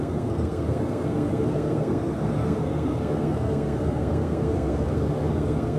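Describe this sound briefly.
Electric potter's wheel running at a steady speed, a continuous low hum and rumble from its motor while wet clay is worked on the spinning wheel head.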